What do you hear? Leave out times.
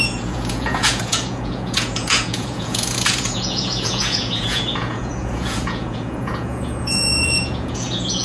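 A half-inch torque wrench tightening the cylinder head bolts of a BMW S54 inline-six, with a few sharp metallic clicks as bolts are pulled up to torque, over a steady low hum.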